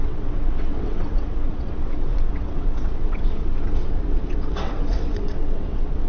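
A person chewing a crisp-shelled cheese roll over a steady low hum, with a short noise about five seconds in.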